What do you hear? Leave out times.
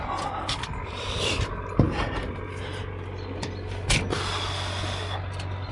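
Scattered knocks and clicks.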